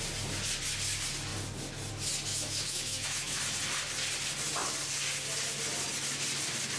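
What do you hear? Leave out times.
Hand sanding of carved wooden furniture frames: abrasive paper or a sanding block rubbed back and forth over the wood in quick strokes, giving a dense scratchy hiss.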